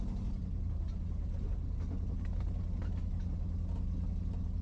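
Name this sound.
truck engine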